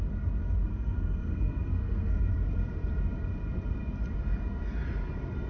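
Steady low road and engine rumble heard inside a moving car's cabin, with faint steady high-pitched tones above it.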